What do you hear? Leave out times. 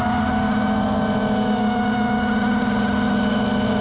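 Brushless motors of an FPV racing quadcopter (Lumenier RX2206 2350KV, spinning DAL Cyclone 5050 props) heard from the camera on the quad: a loud, steady buzzing whine whose pitch wavers slowly with throttle.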